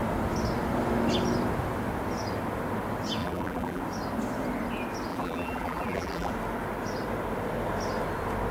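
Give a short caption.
Bell 505 Jet Ranger X single-turbine helicopter flying over at a distance.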